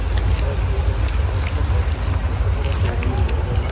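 Wind rumbling steadily on a handheld phone microphone, with faint voices of people in the distance and a few light ticks.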